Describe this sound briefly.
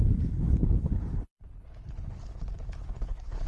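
Wind buffeting the microphone of a bicycle-mounted camera, with the rumble of tyres rolling over a rough dirt trail, rising and falling as the bike moves.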